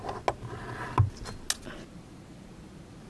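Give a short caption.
Hand tools being handled on a workbench: scattered sharp taps and clicks, with a few short scraping or rubbing sounds between them.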